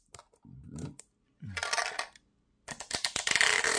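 A small metal card tin being handled and opened: a few sharp metallic clicks and rattles, then from about three seconds in a louder, continuous rustling scrape dotted with clicks.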